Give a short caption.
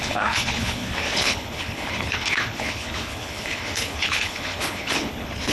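Dry corn husks being torn off dried ears of corn by hand: irregular crackling, rustling and sharp clicks throughout.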